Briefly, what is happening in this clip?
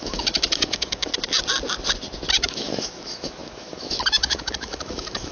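A person laughing hard in several bouts of rapid, pulsing cackles at a skier's wipeout in deep powder.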